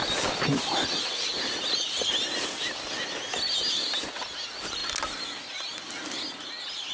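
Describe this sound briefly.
Footsteps brushing and swishing through tall dry grass, with a few short sharp clicks, over a steady high chirping in the background.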